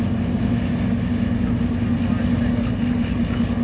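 An engine running steadily, a constant low hum at one pitch.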